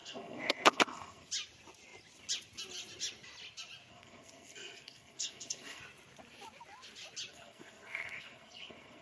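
Domestic hens clucking quietly, with three sharp clicks in quick succession about half a second in.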